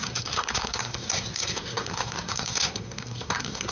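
Clear plastic cellophane sleeve crinkling in the hands as a card is slid out of it: a string of small, irregular crackles.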